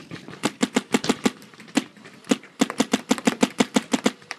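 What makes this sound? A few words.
paintball marker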